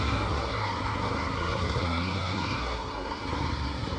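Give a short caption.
Motorised two-wheeler running steadily as it is ridden along a road, with a continuous rumble of engine and road noise.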